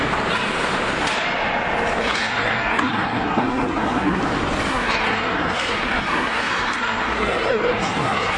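Ice hockey game in an arena: a steady din of skates on ice and arena noise, broken by several sharp knocks of sticks and puck.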